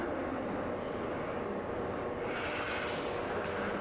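A person's breath, drawn close to the microphone, about two and a half seconds in and lasting about a second, over a steady low room rumble.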